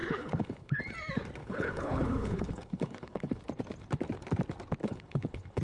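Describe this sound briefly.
Horse galloping: a fast, continuous run of hoofbeats.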